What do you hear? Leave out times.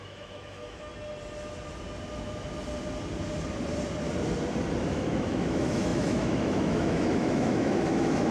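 Madrid Metro train pulling out of the station: its traction motors whine.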